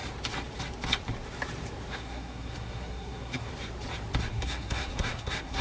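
A small steel level-wind pawl from a fishing reel being scrubbed with steel wool between gloved fingers to clear rust and dirt: faint, irregular scratching and rubbing.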